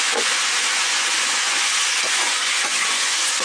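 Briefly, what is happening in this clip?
Chopped squash sizzling and frying in hot oil in an iron wok, stirred with a metal ladle that scrapes and knocks against the pan.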